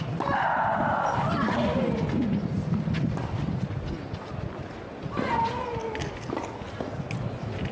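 Tennis rally on a clay court: racket strings striking the ball every second or two, with a player's long, falling shriek on a stroke just after the start and again about five and a half seconds in.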